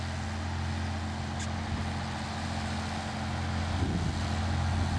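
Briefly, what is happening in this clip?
Case tractor engine running steadily under load while its mowing deck cuts through brush.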